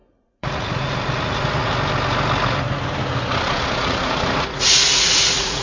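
Large truck engine running steadily, starting about half a second in, with a loud hiss of air brakes about four and a half seconds in.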